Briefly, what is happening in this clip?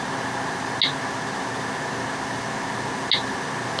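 iPhone on-screen keyboard click sounds as keys are entered by flick input.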